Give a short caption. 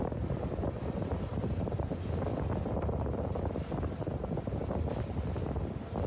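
Heavy wind buffeting the microphone over the rushing, splashing water of a small boat's wake as it moves across choppy sea. The noise is loud and uneven throughout, with no steady tone standing out.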